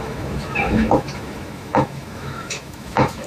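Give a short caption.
Kitchen knife chopping a hard-boiled egg finely on a plastic cutting board.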